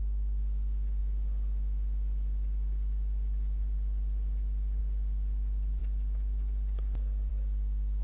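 Steady low electrical mains hum with evenly spaced overtones, with a couple of faint ticks, one just after the start and one near the end.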